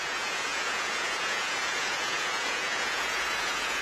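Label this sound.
rain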